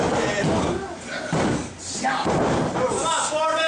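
Several loud thuds on a wrestling ring's canvas during a pin, with voices shouting near the end.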